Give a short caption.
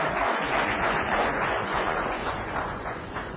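Audience applauding.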